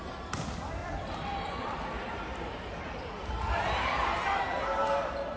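Volleyball struck sharply about half a second into a rally in a large sports hall, with shouting voices swelling around three and a half seconds in.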